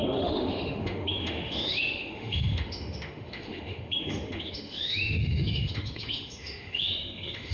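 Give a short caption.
Gloster canary nestlings begging with rapid, high, short chirps that go on throughout while they are hand-fed through a feeding tube. A few dull knocks come in between.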